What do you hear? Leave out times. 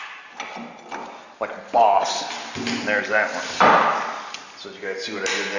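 Hammer blows on steel, each ringing briefly: a hammer driving a rust-seized U-joint bearing cup out of a driveshaft yoke by catching the cup's edge. A few single blows.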